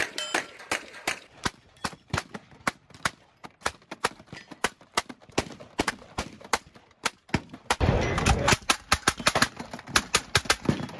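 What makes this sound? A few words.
Gatling gun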